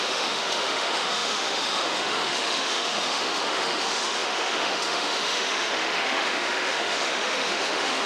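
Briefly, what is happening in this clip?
New York City subway trains running through an underground station, with steady noise of steel wheels rolling on the rails.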